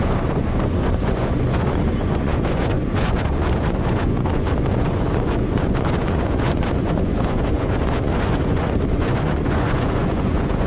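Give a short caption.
Steady wind rush buffeting the helmet-mounted microphone while riding a Zero electric motorcycle at highway speed; the electric drive adds no engine note.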